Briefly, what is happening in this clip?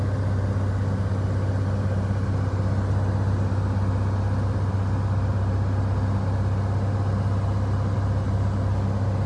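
Aircraft engine droning steadily at a constant pitch, heard from inside the cockpit as the aircraft descends on final approach to land.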